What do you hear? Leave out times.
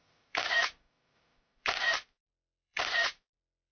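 Camera shutter clicks.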